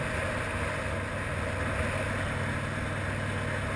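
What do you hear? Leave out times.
Harley-Davidson V-twin motorcycle engine running at cruising speed, a steady low note that shifts a little in pitch as speed changes.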